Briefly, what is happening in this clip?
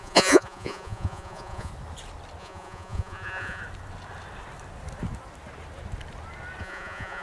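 A horse's hooves thudding softly on grass in a dressage arena.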